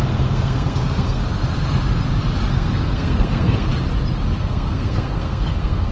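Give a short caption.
Busy road traffic: cars, minibuses and trucks passing close, their engines and tyres running continuously.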